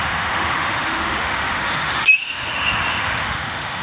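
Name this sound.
baseball bat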